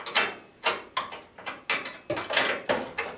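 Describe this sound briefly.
Hand wrench clinking and knocking on the nut and steel of a front shock absorber mount under a 1957 Chevy 3100 pickup: irregular metallic clicks in quick clusters with short pauses, as the nut is worked by hand.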